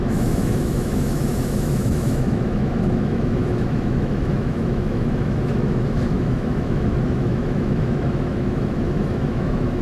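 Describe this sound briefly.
Seoul Metro Line 4 subway train running, heard from inside the car: a steady low rumble of the wheels on the track.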